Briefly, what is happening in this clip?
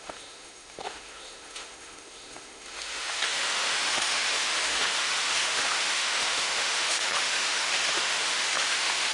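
Rain falling on forest foliage.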